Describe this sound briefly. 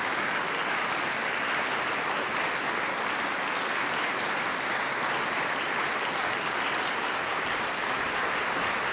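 Audience applauding.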